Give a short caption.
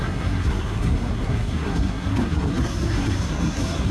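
Sandite railhead treatment train passing slowly over a level crossing, top-and-tailed by two Class 66 diesel locomotives: the heavy rumble of their two-stroke V12 engines with wheels clicking over the rail joints.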